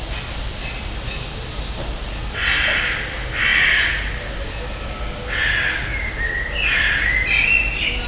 spring evening ambience in backyard, sounds from inside, crows, blackbird
15 June 2019, ~22:00